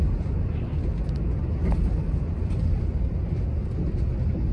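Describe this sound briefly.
Interior sound of a city express bus under way.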